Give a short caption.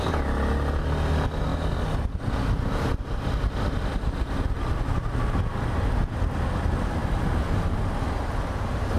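Yamaha XTZ 250 Ténéré's single-cylinder engine under way at town speeds, speeding up and easing off several times, its pitch rising in each pull and falling back at the shifts and when slowing.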